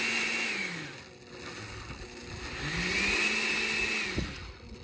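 Electric blender run in two short pulses of about a second and a half each, its motor pitch rising as it spins up and falling as it winds down. It is puréeing the mole ingredients with chicken stock.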